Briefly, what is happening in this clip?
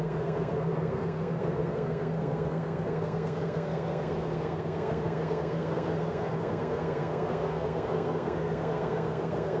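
Steady outdoor rumble of distant traffic and airport noise, with a constant low hum underneath that does not change.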